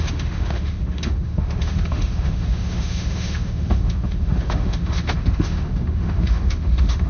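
Cabin rumble of a lifted 2000 Jeep Cherokee crawling along a rough dirt trail, with frequent clicks and knocks as the body jolts over the ruts.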